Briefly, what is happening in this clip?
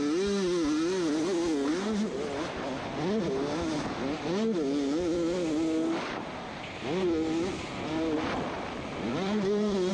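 Two-stroke dirt bike engine heard from on board, revving hard with its pitch rising and falling quickly as the rider works the throttle.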